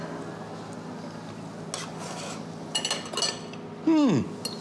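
A knife and fork clink and scrape against a white ceramic bowl in scattered light clinks while a man cuts and eats. About four seconds in, a man's voice gives a short, falling 'mmm'.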